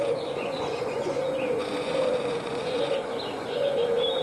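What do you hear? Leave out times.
Sooty-headed bulbul giving scattered faint high chirps over a louder low, wavering hum that repeats throughout.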